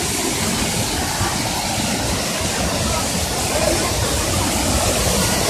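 Steady rushing of a waterfall pouring into its pool.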